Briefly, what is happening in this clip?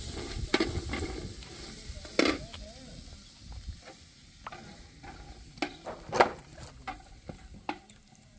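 Food frying in a hot pan.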